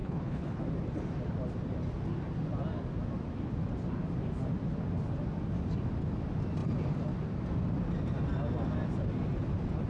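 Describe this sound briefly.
Steady murmur of a crowd in an indoor sports arena.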